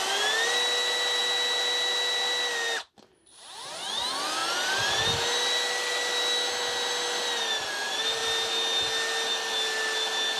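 Milwaukee cordless drill spinning a chrome socket while emery cloth is pressed against it to polish the finish. The motor winds up to a steady whine over a rubbing hiss and stops just before three seconds in. It then winds up again, dips briefly partway through, and runs until it cuts off near the end.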